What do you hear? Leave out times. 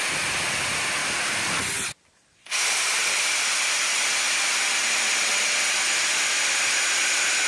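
Cordless drill driving a small chainsaw attachment, its chain cutting steadily through a round wooden log.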